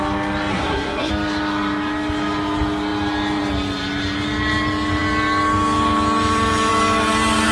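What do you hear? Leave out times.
Stinson Reliant airplane flying overhead, its propeller engine a steady drone with slowly shifting pitch.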